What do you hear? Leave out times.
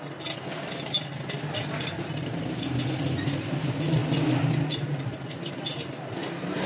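Steel spokes clicking and jingling against one another and the chrome rim as they are fed through the hub flange while a spoked motorcycle wheel is laced, with many short metallic ticks, over a steady low hum.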